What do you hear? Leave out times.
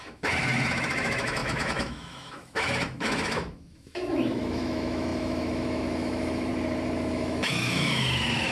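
A power tool cutting through the steel of a 1973 K5 Blazer's rusted quarter panel. It runs in long stretches and stops and restarts several times.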